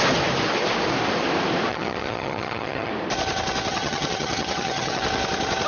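Explosion of a munition striking a target on the sea: a loud blast rumbling and dying away over about three seconds. About three seconds in it cuts to a steady, fast pulsing, like an aircraft's rotor, with a thin high whine over it.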